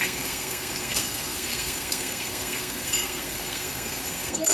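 Pakoras sizzling as they shallow-fry in oil in a frying pan, with light clicks of metal tongs turning them. A sharp knock comes near the end.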